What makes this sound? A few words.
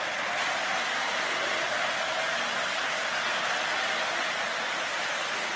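model train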